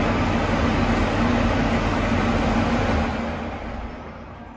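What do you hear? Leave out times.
Pop-up downdraft extractor fan running at speed, a steady rushing hum.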